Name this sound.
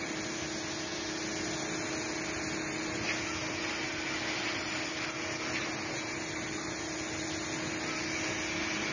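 pressure washer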